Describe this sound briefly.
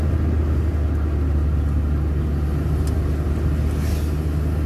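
Car engine and road noise heard inside the cabin while driving: a steady low hum that shifts up and down in pitch a few times as speed and gears change.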